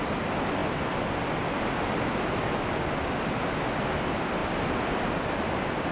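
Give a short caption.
River rapids.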